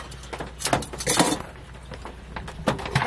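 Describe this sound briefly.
Handling noise of cookware and food packaging: a run of irregular knocks, clicks and rustles.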